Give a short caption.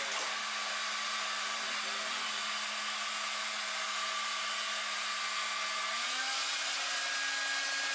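A stick vacuum cleaner's motor running steadily, with a high whine and a humming tone.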